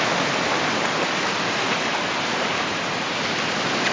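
Shallow sea surf washing in over the sand close by: a steady rush of foaming water that eases slightly toward the end, with one short click near the end.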